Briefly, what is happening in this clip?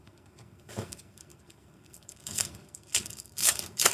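A trading-card box being opened and foil card packs crinkling and tearing open by hand, in several short spells of rustling.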